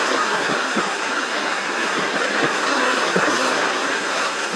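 Steady outdoor rush of sea surf and wind, with short low buffets of wind on the microphone.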